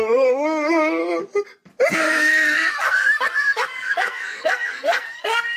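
Loud laughter. A long wavering vocal sound opens it, then after a short break it becomes quick repeated bursts of laughing.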